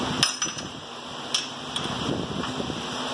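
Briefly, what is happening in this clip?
Hand-lever rebar bending machine at work on steel rebar: about eight sharp metallic clanks at irregular intervals as the lever and rods knock against the bender's roller and pin. A steady low hum runs underneath.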